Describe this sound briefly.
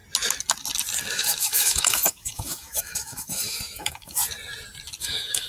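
Metallic rattling and clicking of a hunting rifle being handled and loaded in a hurry, the rifle having been found unloaded.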